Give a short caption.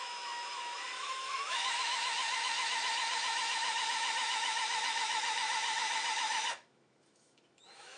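Ryobi cordless drill spinning a rat-tail file inside a cork fly-rod grip, reaming out its bore.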